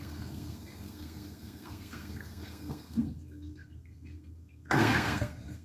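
Beko WTK104121W washing machine early in its wash: water hisses into the drum over a steady hum, then cuts off suddenly after a short knock about three seconds in. Near the end comes a loud splash of wet laundry sloshing as the drum turns.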